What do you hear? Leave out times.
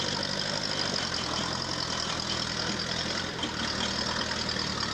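A large engine running steadily.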